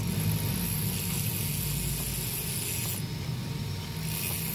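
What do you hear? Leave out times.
An engine runs steadily.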